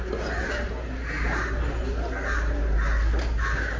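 Crows cawing over and over, about six harsh caws in four seconds.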